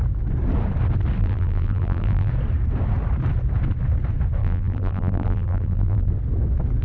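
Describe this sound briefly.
Heavy wind buffeting on the microphone as a mountain bike runs fast down loose gravel, with the crunch and rattle of the tyres and bike over the stones underneath.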